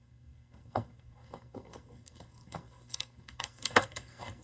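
Cardboard advent calendar door being pried and torn open by hand: faint scattered clicks and rustles of card, growing busier after about three seconds.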